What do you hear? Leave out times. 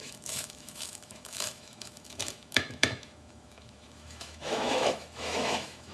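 Chef's knife cutting through the crisp crust of a baked potato cake on a plate: irregular crunching and scraping strokes.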